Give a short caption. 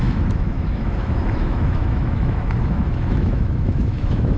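Wind rushing over the microphone of a camera on a moving e-bike, with tyre noise from the paved lane.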